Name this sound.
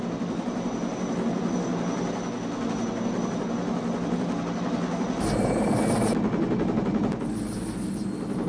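helicopter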